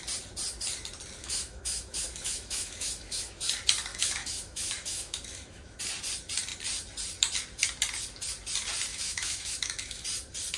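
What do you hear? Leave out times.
Aerosol spray paint can hissing in many short bursts as light coats of paint are sprayed onto a metal part.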